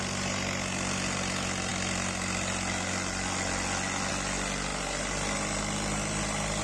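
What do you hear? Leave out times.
Massey Ferguson tractor's diesel engine running steadily under heavy load as it hauls an overloaded trolley through deep mud, the pull heavy enough to lift its front wheels.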